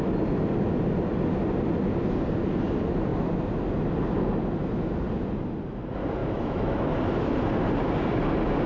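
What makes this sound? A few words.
subway train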